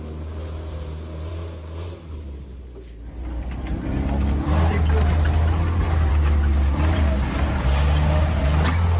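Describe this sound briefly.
Land Rover Series III's 2.25-litre four-cylinder petrol engine pulling along a rough forest track, heard first from outside as the vehicle drives away.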